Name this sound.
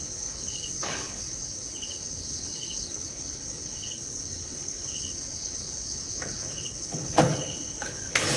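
power drill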